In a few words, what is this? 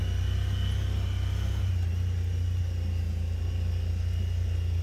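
vehicle engine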